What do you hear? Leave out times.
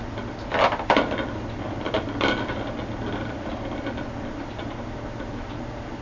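A kitten batting at a plastic ball-track cat toy, making a few knocks and rattles.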